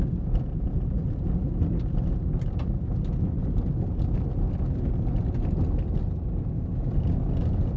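A car driving on a gravel road, heard from inside the cabin: a steady low rumble of engine and tyres with scattered ticks. It cuts off suddenly near the end, followed by a few knocks and rustles as a backpack is handled.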